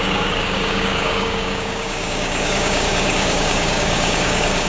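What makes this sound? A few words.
tractor engine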